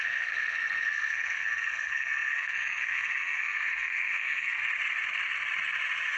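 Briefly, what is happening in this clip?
Sound-decoder recording of a British Rail Class 47's Sulzer diesel engine, played through the tiny speakers of an N gauge model.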